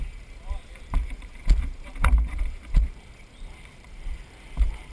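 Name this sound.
footsteps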